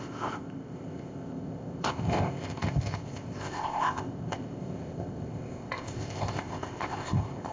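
Small metal measuring spoon scooping baking powder out of a plastic tub: soft scraping with a few light clicks and taps of the spoon against the container.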